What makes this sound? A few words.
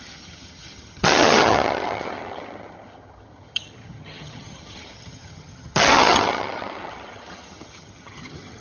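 firecracker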